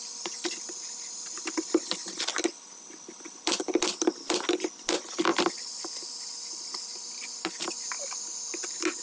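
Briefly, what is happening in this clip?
Pneumatic brad nailer firing sharp shots, several in quick succession, as brads are driven into the glued finger joints of a plywood box, with wooden panels knocking and scraping as they are handled in between. A faint steady high hiss runs underneath.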